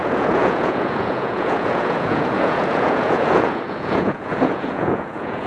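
Skis sliding over snow with wind rushing over the camera's microphone: a steady rushing hiss that dips and swells a few times in the second half.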